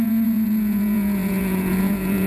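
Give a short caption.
Kawasaki ZX-6R 636 inline-four engine at high revs under race load, heard onboard.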